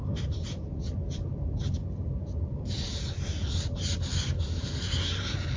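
Black felt-tip marker scratching on drawing paper: short separate strokes as letters are written, then one longer continuous stroke from about two and a half seconds in as a speech bubble is drawn around the word. The scratching is quiet.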